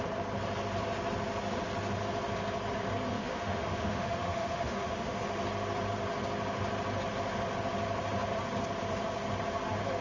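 Fordson Major tractor engine running steadily, driving an Ajuria threshing machine as sheaves are fed in. Its drum and moving parts add a steady mechanical whir.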